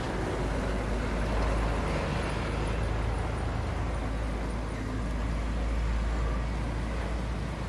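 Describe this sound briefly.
Steady street traffic noise with a continuous low rumble.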